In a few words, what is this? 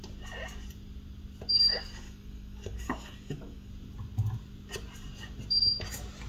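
repair tools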